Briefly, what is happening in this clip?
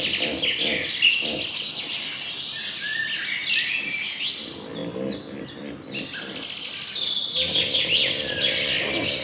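Several birds singing and calling over one another, with many high chirps and trills and, now and then, lower pulsing calls.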